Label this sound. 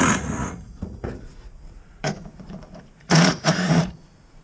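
power driver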